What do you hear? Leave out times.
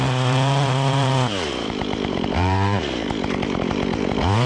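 Stihl MS 193 two-stroke chainsaw revved in short bursts.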